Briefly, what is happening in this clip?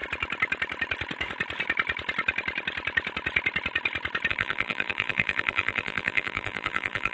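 Petter stationary diesel engine running steadily under load, driving a tube-well pump by flat belt, with a fast, even diesel knock.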